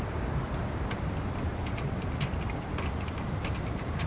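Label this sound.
screwdriver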